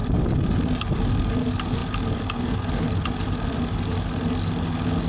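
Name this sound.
wind noise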